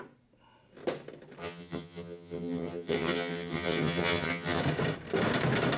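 Plastic ice bucket of a Whirlpool side-by-side refrigerator being handled and slid into its compartment in the freezer door: a few light clicks, then plastic scraping and rubbing against plastic, with a louder knock about four and a half seconds in as it goes into place.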